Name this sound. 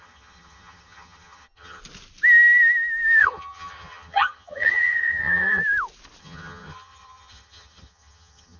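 whistling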